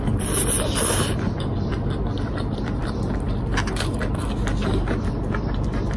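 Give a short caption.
Eating hakka noodles off a fork.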